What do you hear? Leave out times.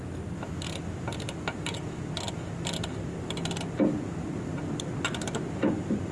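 Ratchet wrench with a socket extension clicking in short, irregular runs as bolts are tightened after a new gasket is fitted to cure an engine oil leak.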